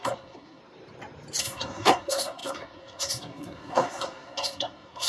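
Hand screwdriver turning a screw in the flip-out door's bracket of a shoe cabinet: a run of irregular light clicks and scrapes, a few per second.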